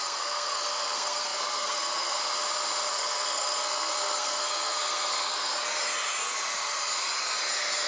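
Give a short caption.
Bissell PowerWash Lift-Off carpet washer's portable module running.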